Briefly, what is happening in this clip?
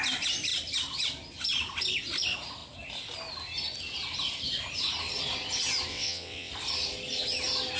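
Small birds chirping in clusters of quick calls, with domestic chickens clucking now and then.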